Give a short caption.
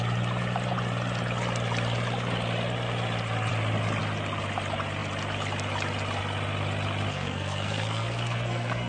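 Water pouring steadily from the two outlet pipes of a miniature belt-driven water pump and splashing into a muddy puddle, over the steady low hum of the small motor driving it.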